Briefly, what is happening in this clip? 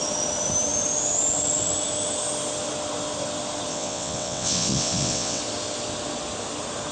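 Sydney Trains Tangara electric train at the platform.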